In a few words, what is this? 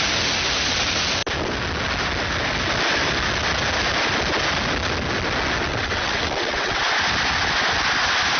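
dam spillway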